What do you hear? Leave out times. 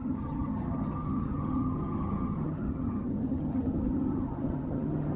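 BMW engine heard from inside the cabin, worked hard on a race track at full throttle around 5,000–6,300 rpm. Its note repeatedly rises under acceleration and drops as the driver shifts and lifts for corners.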